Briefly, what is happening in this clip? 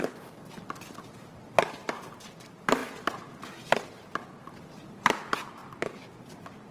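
A paddleball rally.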